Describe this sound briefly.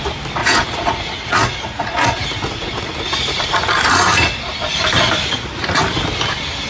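Handling noise from a Fuji Spray Mini Mite 4 turbine's motor assembly and sheet-metal cabinet: sharp knocks and clanks.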